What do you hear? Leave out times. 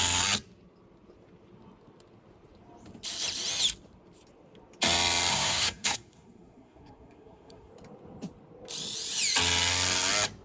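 Cordless drill driving screws into wooden porch framing boards.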